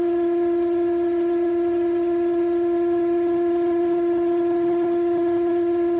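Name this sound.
electrical hum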